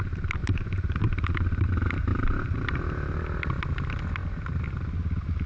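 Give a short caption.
Dirt bike engine running at speed along a rough wet trail, with frequent clicks and knocks from the bike going over roots and rocks.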